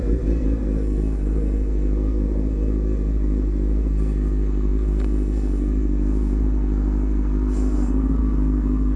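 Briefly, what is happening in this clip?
Sport motorcycle's engine heard from the rider's seat.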